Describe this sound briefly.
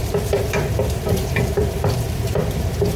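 Spatula clicking and scraping against a frying pan on a gas stove.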